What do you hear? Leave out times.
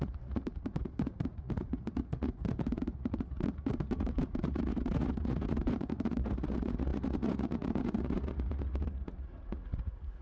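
Starmine fireworks barrage.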